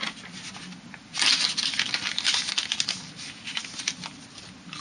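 Paper banknotes being crinkled and torn by hand, a dense crackling that starts about one and a half seconds in and thins out over the next couple of seconds.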